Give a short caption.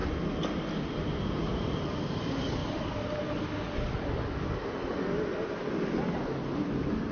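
Street traffic heard from a moving bicycle: motor scooters and cars passing.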